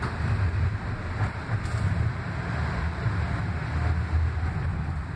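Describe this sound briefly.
Cabin noise inside a moving Kinki Sharyo light rail vehicle: a steady low rumble of the train running on its rails, with a few faint clicks.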